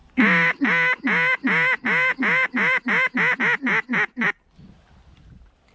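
A mallard duck call blown in a hail call: about thirteen loud, close hen-mallard quacks, each shorter and quicker than the last, stopping about four and a half seconds in.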